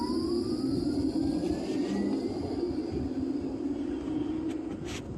Soundscapes > Urban
final tram 23
hervanta, tram